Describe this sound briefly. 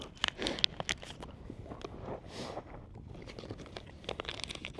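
Irregular crunching and crinkling rustles in several short bursts.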